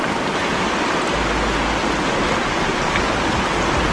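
Rushing creek water, a steady, even wash of noise.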